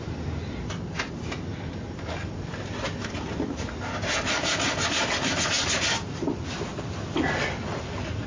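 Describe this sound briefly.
Hand sanding block rubbed quickly back and forth on a wooden ukulele part.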